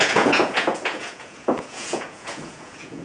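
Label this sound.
kitten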